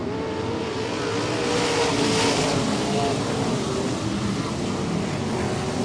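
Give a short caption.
Several wingless 360 sprint cars' V8 engines at racing speed, their pitch rising and falling as they lap.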